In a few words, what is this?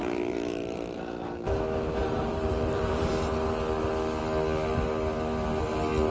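scooter engine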